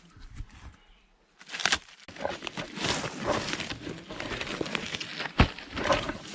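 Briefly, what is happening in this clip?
Footsteps pushing through leafy undergrowth.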